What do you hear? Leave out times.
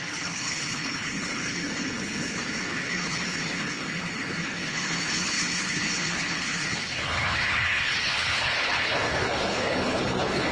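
Pilatus PC-12 NGX single-engine turboprop (Pratt & Whitney PT6) running with a steady turbine whine.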